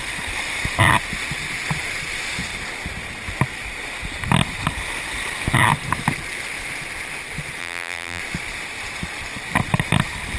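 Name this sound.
river water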